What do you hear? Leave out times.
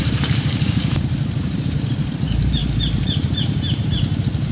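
A small engine drones steadily at a low pitch.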